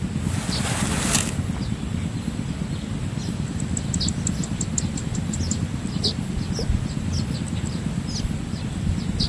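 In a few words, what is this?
bird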